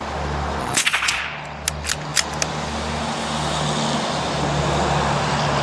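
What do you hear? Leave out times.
Three shots from a CZ 457 bolt-action .22 LR rifle, each a sharp crack with a short echo.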